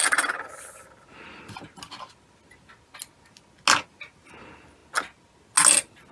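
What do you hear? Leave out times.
Handling noise from tatting lace.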